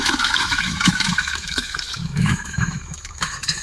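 Water splashing and sloshing as live fish are tipped from a plastic bucket into a shallow pond, with scattered small splashes and a few low thumps.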